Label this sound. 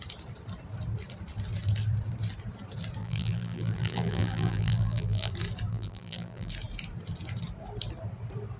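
slime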